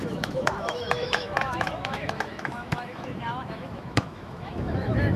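Players calling out on a soccer pitch, with scattered sharp knocks and one loud shout near the end.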